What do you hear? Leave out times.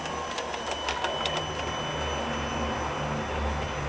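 Garden-railway model tank locomotive running along the track: a steady electric motor whine with wheels clicking over the rail joints, fading away over the run.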